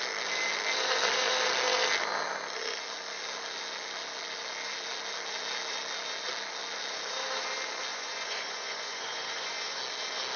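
Rotary multi-tool running at speed with a steady high whine, its burr grinding the concave faces of Hastelloy X nickel-alloy turbine blades. The sound dips briefly about two seconds in.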